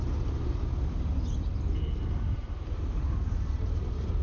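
Diesel truck engines running at low speed as a box truck rolls slowly past: a steady low rumble. A short faint high squeal sounds about two seconds in.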